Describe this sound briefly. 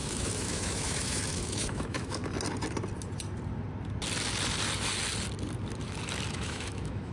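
Rustling and crinkling handling noises in several short spells, with a few scattered clicks.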